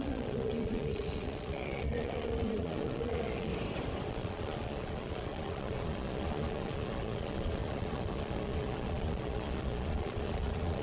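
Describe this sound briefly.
Orange rail service train running as it moves away along the tracks, a low rumble with a steady hum that stays fairly even in level.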